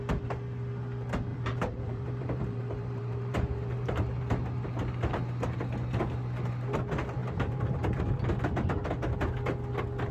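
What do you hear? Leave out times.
Hydraulic car crusher running with a steady hum from its pump as its steel lid presses down on a load of truck beds and car K-frames, the scrap metal cracking, popping and crunching over and over.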